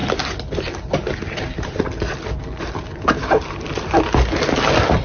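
Rolled diamond-painting canvas with its plastic film cover being unrolled and handled, a faint crinkling rustle that gets busier in the second half.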